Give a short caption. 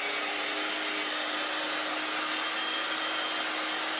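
Handheld electric mixer running steadily, its beaters whisking cake batter, with a constant motor whine.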